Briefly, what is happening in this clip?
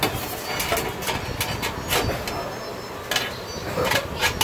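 Light clicks, taps and scrapes of thin metal being handled: an LED backlight strip and aluminium heatsink bar set down and pressed into line on a TV's sheet-metal back frame, in small irregular clusters.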